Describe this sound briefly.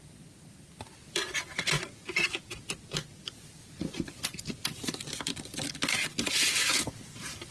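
Handling of a CD jewel case and its paper booklet: sharp plastic clicks and taps with paper rustling and sliding as the booklet is opened and its pages turned, in several short bursts with pauses between.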